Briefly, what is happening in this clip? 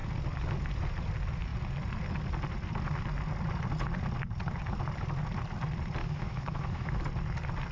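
Wind buffeting an action camera's microphone on a moving e-mountain bike: a steady low rumble, with the rough crunch of tyres rolling over gravel on top.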